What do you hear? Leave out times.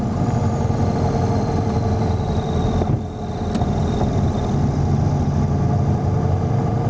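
Piper Cherokee's engine and propeller heard from inside the cockpit during the landing.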